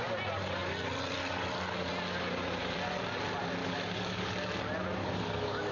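A pack of enduro stock cars running laps on a dirt oval: many engines running together in a steady din, their pitches sliding up and down as cars pass and change speed. Spectators' voices are mixed in.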